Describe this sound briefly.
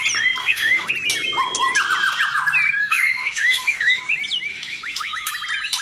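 Several white-rumped shamas singing at once: a loud, dense tangle of overlapping whistled phrases and fast chattering notes, with no pause.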